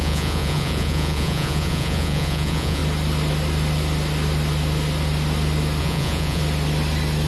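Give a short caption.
Honda BF60 four-stroke outboard motor running steadily at about 3,000 rpm during its break-in, with water rushing past the hull.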